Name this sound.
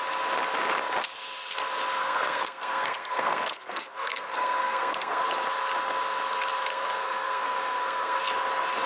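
power tool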